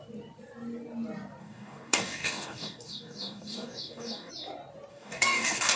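Metal serving spoon clinking and scraping against a metal pot while scooping curry gravy: one sharp clink about two seconds in and a cluster of clinks near the end. A small bird chirps rapidly in the background.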